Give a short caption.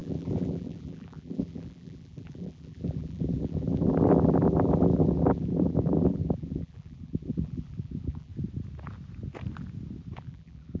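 Footsteps on gravel as a handheld phone camera is carried.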